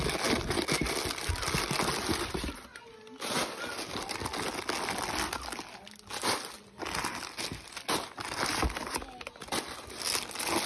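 Plastic food sachets and packets crinkling and rustling as a hand shuffles them around inside a cardboard box, in fits and starts with two short lulls.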